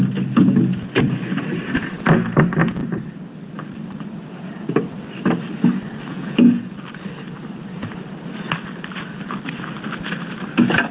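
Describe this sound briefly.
Irregular knocks, bumps and scraping rubs on a trail camera's case as an animal presses against it and handles it. The knocks come in uneven clusters over the camera's steady low hiss.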